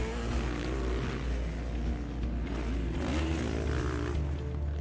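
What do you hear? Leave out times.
Motorcycle engine running on a rough dirt trail, its pitch rising and falling as the rider works the throttle over the bumps.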